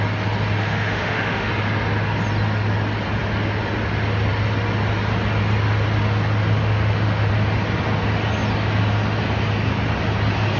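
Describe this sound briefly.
Steady jet-aircraft noise at an airport.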